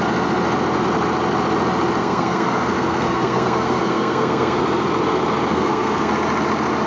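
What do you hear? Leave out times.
Case 1150 crawler dozer's six-cylinder Case 401B diesel engine running steadily at an even speed.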